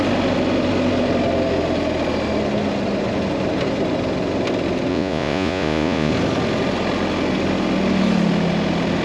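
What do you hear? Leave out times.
BMW GS Adventure motorcycle engine running at road speed, with wind and road noise over it. The engine note drifts gently up and down as the speed changes.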